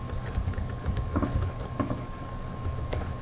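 Computer keyboard typing: scattered light keystrokes, with a sharper key click near the end. A faint steady high hum runs underneath.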